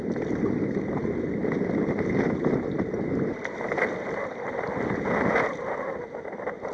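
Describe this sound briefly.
Choppy sea water rushing and splashing against a sea kayak's hull as it moves through broken tidal waves, with wind buffeting the microphone.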